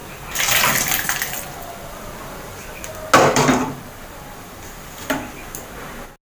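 Boiled dal being poured from a metal pot into a steel bowl, a short wet pouring and sloshing. About three seconds in comes a loud metal clank, then a lighter knock, and the sound cuts off abruptly near the end.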